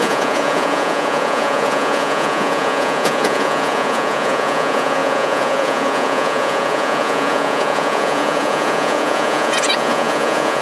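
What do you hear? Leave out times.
Steady running noise of a locomotive heard from inside its cab.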